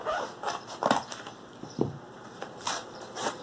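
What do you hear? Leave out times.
Packaging of a mailed parcel being handled and opened by hand: a run of short, irregular crinkles and crackles.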